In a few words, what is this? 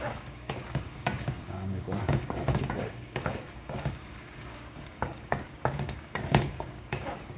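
stir-frying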